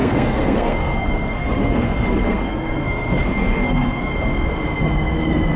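Running sound inside a JR East E231-1000 series commuter train car: steady wheel-and-rail noise under a thin, steady whine from the unrenewed car's original traction inverter, sinking slowly in pitch.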